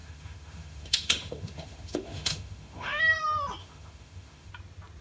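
A young black-and-white cat meows once, about two and a half seconds in: a single call just under a second long that rises and falls in pitch, while it looks up at a treat held above it. A few sharp clicks come a couple of seconds before it.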